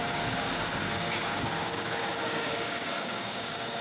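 AS365 Dauphin helicopter hovering low at close range: a steady turbine whine over a continuous rushing rotor noise.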